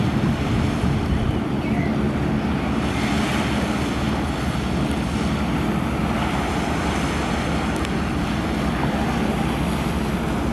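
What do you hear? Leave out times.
Steady wind noise on the microphone over open water, with the low, even drone of a boat's engine underneath.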